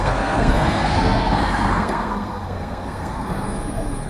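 Road traffic: a vehicle passing close, its noise swelling about a second in and easing off, over a steady low engine rumble.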